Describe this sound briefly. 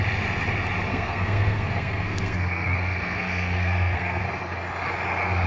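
Diesel engine of a large Versatile tractor running steadily, a low even hum.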